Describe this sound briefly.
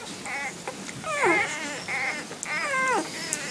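Newborn Rhodesian ridgeback puppies crying.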